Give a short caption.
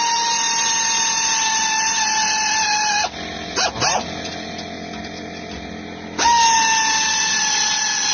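Pneumatic air ratchet running in three long spells, its whine sagging a little in pitch as it drives a nut down the threaded rod of a Hellwig traction spring under load.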